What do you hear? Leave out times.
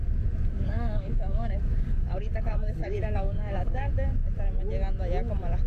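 Steady low rumble of a coach bus's engine and road noise heard inside the cabin, with people's voices talking throughout, too indistinct to make out words.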